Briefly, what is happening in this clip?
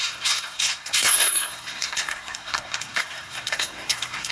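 Irregular metallic clicks and clinks of a spanner and other hand tools being handled against a motorcycle engine's bare aluminium casing and nuts.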